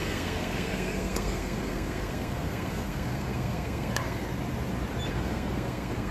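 Battered pieces deep-frying in a large wok of hot oil, a loud steady sizzle over a low rumble, with two sharp clicks as a wire-mesh skimmer stirs the pieces.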